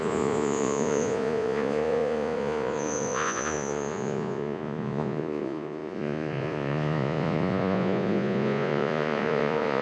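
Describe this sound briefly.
Montecarlo BRC GT race car's 6-litre Audi W12 engine, running on LPG, accelerating hard through the gears: the pitch climbs in each gear and drops sharply at each upshift, several times over.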